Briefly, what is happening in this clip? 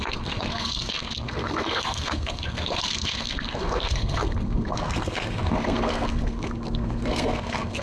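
Kayak paddle blades dipping and pulling through the water in a steady rhythm of strokes, with water splashing and dripping off the blades.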